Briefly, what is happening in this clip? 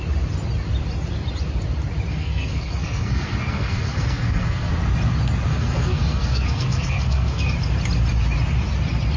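Outdoor ambience.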